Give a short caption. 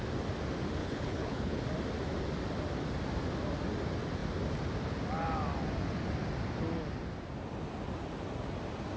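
A large waterfall: a steady, dense rush of falling water.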